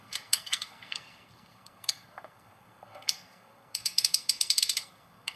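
Ratcheting hand crimp tool crimping a DTM connector pin onto thin 18-gauge wire. A few scattered clicks are followed, about three and a half seconds in, by a quick even run of ratchet clicks lasting about a second as the handles close.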